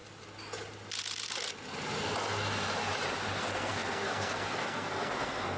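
Limited express diesel railcar train passing close by: a low diesel engine hum with wheel and rail noise, growing louder and staying loud from about one and a half seconds in. A brief hiss comes just over half a second in.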